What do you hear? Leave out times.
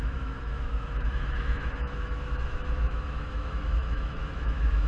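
Yamaha Zuma 50cc scooter's small engine running at cruising speed, a steady whine whose pitch climbs slowly as the scooter gathers speed, under heavy wind rumble on the microphone.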